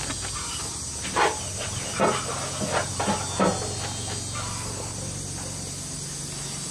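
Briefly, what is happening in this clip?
Steady high-pitched insect chorus over a low hum. A handful of sharp clicks and taps.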